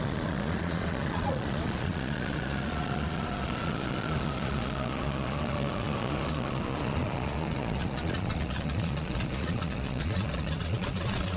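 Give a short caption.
Waco YMF biplane's Jacobs radial engine and propeller running with heavy wind rush through a landing.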